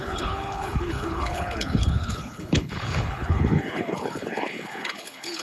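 Mock medieval melee: shouting voices of re-enactors and the clatter of pole weapons and armour, with one sharp crack about three seconds in.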